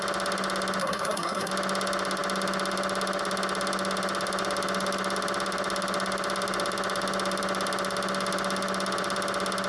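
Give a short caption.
A steady machine hum made of several fixed tones over a low hiss, with no change in pitch or level.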